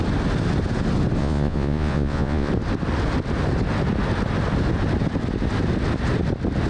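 Steady wind and road noise from a car driving at highway speed, with wind buffeting the microphone.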